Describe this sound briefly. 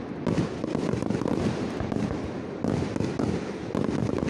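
Aerial fireworks display: shells bursting in the sky one after another, a dense run of bangs in quick succession with no real pause.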